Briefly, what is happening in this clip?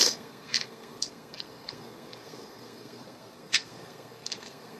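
A small plastic Mintia mint case being handled and opened, with tablets rattling.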